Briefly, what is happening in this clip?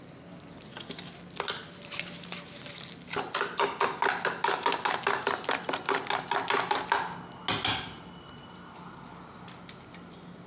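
A wire whisk beating flour and spices into a batter in a stainless-steel bowl, its wires clinking fast against the metal in several bursts.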